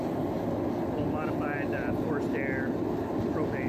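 Gas ribbon burner forge running with forced air: a steady, loud rushing noise from the flames at the row of cast-iron pipe nozzles and the electric blower that feeds them.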